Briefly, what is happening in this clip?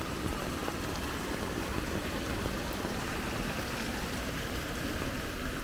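Rain-swollen creek floodwater rushing steadily past, a continuous even hiss of flowing water.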